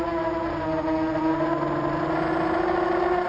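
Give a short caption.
Mini FPV racing quadcopter's brushless motors and propellers whining, picked up by the onboard camera. The pitch rises and falls with the throttle.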